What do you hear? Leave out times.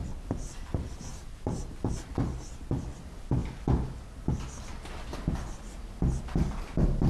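Dry-erase marker writing on a whiteboard: an irregular run of quick taps and short strokes as a word is written out by hand.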